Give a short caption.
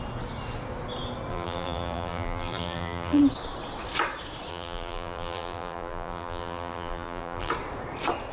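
Kitchen knife chopping fresh greens on a wooden cutting board.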